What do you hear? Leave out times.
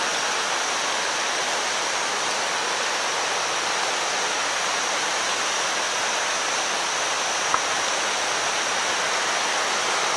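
Rushing water of a waterfall over rocks.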